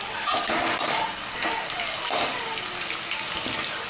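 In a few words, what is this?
frying food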